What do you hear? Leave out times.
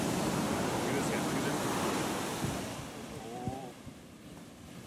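Shorebreak waves breaking and washing up the sand, with wind buffeting the microphone in a heavy low rumble.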